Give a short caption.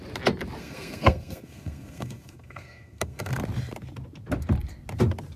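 Someone shifting and crouching in a car's back seat: irregular thumps, rustles and clicks of body and phone against the seat and door trim.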